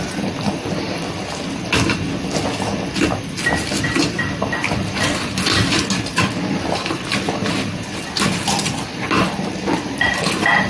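Kadhi boiling in a steel pot: faint, irregular pops and clicks of bursting bubbles, with a few sharper ones every few seconds.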